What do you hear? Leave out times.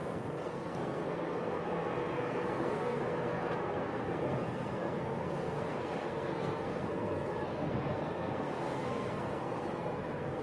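Steady machinery drone of a self-unloading lake freighter discharging gravel, its boom conveyor and shipboard machinery running with a faint steady hum, mixed with wind on the microphone.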